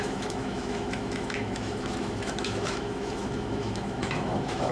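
Dried chile pods crackling as hands tear them open and strip out the seeds and veins: a scatter of light, dry crackles over a steady low hum.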